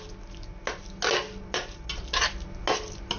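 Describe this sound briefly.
A slotted metal spoon scraping and knocking against the inside of a metal pressure cooker as spice powders are stirred into cooked onion and tomato.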